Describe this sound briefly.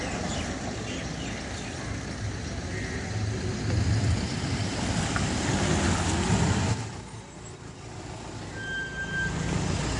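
Road traffic: a steady rumble of passing cars and trucks.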